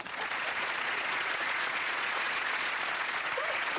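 Sitcom studio audience applauding, swelling up within the first half second and then holding steady.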